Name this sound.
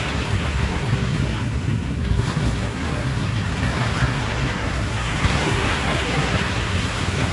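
waves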